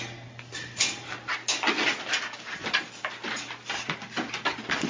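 Pet dogs vocalising softly and moving about, with many short clicks and rustles throughout.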